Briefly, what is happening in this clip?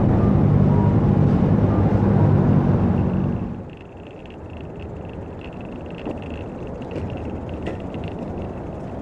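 Street traffic at a city intersection: road noise with the steady low hum of a vehicle engine running.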